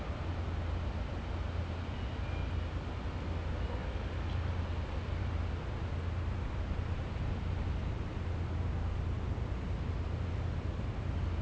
Amercoeur, Charleroi, België - Amercoeur
Sitting at the canal near Amercoeur power plant. A train passes, then a jogger, a cyclist, a boat and finally a cormorant.